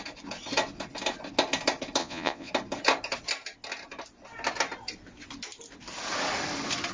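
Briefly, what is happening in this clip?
Screwdriver working at a sliding door's metal frame: many quick metallic clicks and scrapes.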